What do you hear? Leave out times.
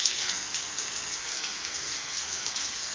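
Heavy rain falling steadily on leaves and wet, puddled ground: an even hiss dotted with many small splats of drops.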